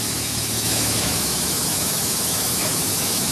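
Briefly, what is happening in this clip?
Machinery of an automatic dog-food bag-filling line running: a loud, steady hissing noise.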